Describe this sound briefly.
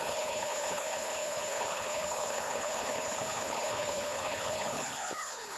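EGO 14-inch cordless electric chainsaw cutting through a white oak beam, its motor and chain running with a steady whine.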